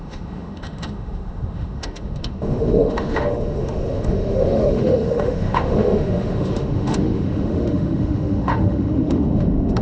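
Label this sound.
wrench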